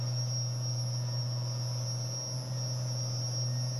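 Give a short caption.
Sanding machine with a round pad running steadily against a car's front fender, sanding off the clear coat: a steady low hum with a high whine above it.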